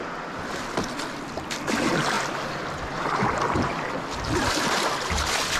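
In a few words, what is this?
kayak paddle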